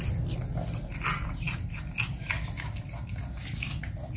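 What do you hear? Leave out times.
Two baby macaques biting and chewing slices of raw cucumber: a scattered run of small crisp crunches and clicks.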